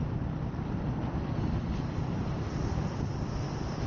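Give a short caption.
Motorcycle engine running steadily at cruising speed, with wind rush and road noise from riding along a highway.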